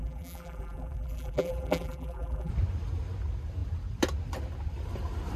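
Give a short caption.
Scattered sharp clinks and knocks of metal camping gear being handled in a steel Stanley lunch box, as a stainless steel cook pot is lifted out and small items are moved.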